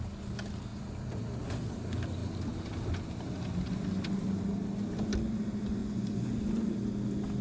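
Outboard boat motor running steadily with a low hum that grows a little louder from about halfway through, along with a few light knocks and rustles of gear on the deck.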